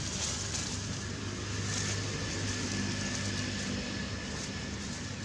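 Steady background rumble with a low hum running through it and a faint, thin high tone above.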